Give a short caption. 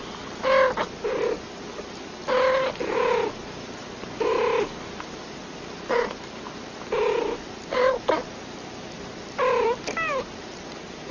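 Two domestic cats trading short meows back and forth, some twenty brief calls with pitch that rises and falls, separated by short pauses.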